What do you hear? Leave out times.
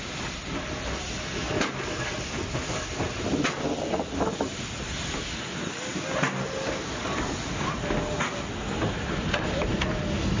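Steam locomotive hissing steam, with scattered sharp knocks and clanks; the noise slowly grows louder.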